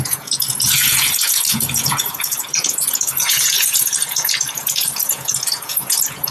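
Oil sizzling and crackling around breadcrumb-coated paneer pieces as they shallow-fry in a pan, a dense patter of fine pops throughout.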